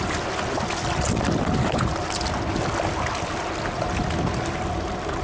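Wind buffeting the microphone over choppy open water, a steady rushing noise. A few short clicks and knocks come through between about one and two seconds in.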